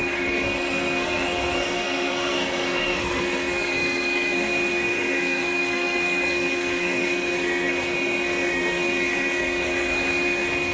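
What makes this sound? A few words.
drywall sander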